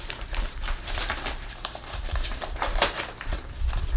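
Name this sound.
paper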